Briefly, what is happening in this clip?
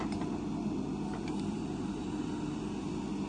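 JCB 3DX backhoe loader's diesel engine running steadily under load as the backhoe arm digs and swings.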